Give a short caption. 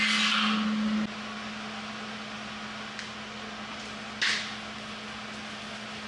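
Steel locking-plier clamps clanking against square steel tubing as they are taken off a tack-welded frame.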